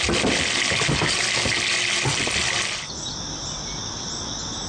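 Strips of bacon sizzling and popping in a frying pan. About three seconds in it gives way to a steady, high-pitched chorus of insects chirping outdoors.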